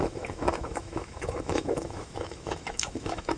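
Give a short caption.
Close-miked chewing of a mouthful of crunchy vegetable stir fry with crispy chow mein noodles: irregular wet crunches and mouth clicks.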